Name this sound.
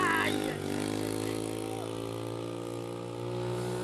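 car engine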